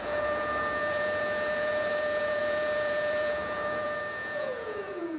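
Bosch GAS 35 dust extractor motor running with a loud, steady whine and airflow hiss, then winding down in pitch near the end, followed by one sharp knock. It is running with an aftermarket filter fitted, and with that filter the owner says the manual filter cleaning no longer works.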